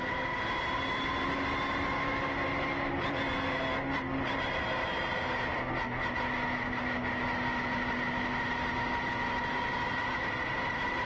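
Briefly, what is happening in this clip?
Porsche GT3 Cup race car's flat-six engine, heard from inside the cockpit, running hard at high revs.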